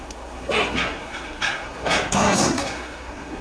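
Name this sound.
weight stack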